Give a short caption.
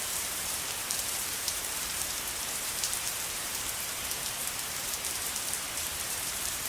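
Steady rain falling, a constant hiss with a fine patter of individual drops.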